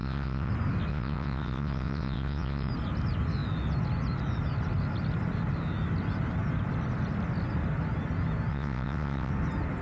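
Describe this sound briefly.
Steady, distant rumble of a twin-engine jet airliner's engines on the runway. Small bird chirps come and go over it.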